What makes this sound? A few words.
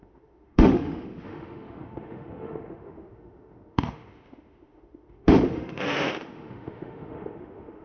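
Roman candle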